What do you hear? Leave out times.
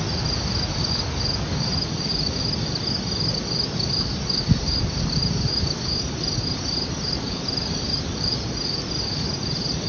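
Chorus of crickets and other singing insects: a steady high trill with a faster pulsing chirp just below it, both running on evenly, with a few faint ticks.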